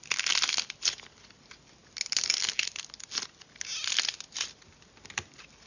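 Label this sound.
slime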